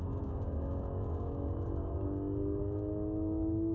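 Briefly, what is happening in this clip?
Porsche 991.1 GT3 RS's naturally aspirated 4.0-litre flat-six pulling hard under full acceleration, its note climbing steadily in pitch, heard inside the cabin over heavy tyre and road rumble.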